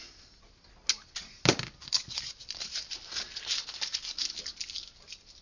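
Hand tools and a thin wire lead handled on a workbench: a knock just before one and a half seconds in as a pair of wire strippers is set down, then a run of quick light clicks and rustles that dies away near the end.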